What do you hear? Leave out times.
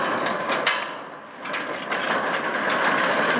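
Corrugated steel roll-up storage door rattling as its latch is worked and the door is shaken and pulled: a few light clicks first.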